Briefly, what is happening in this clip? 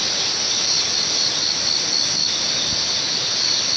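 Crickets chirring steadily in a high, fast pulsing trill.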